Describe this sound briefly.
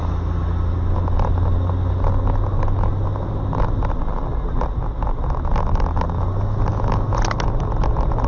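A motor vehicle driving: a low engine drone that shifts pitch a few times, under road noise and many sharp knocks and rattles.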